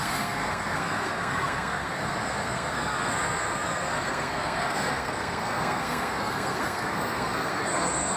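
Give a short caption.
Steady city street traffic noise, an even rumble and hiss of passing road vehicles.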